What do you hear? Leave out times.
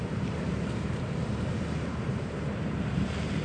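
Diesel engine of a passing inland motor cargo ship running with a steady low drone, over a hiss of water wash.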